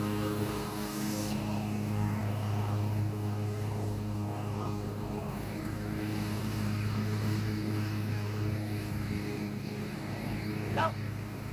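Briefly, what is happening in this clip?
Engine of a Cub Cadet RZT S zero-turn riding mower, running steadily at a constant speed as the mower drives across the grass.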